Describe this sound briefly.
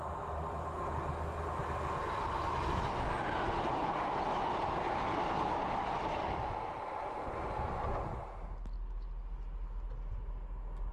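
Diesel trains passing on the line.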